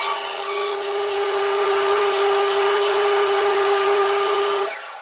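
Lombarte BDX 48 belt and disc sander's 550 W motor running steadily with a steady hum, then switched off near the end, its pitch falling as the disc and belt wind down.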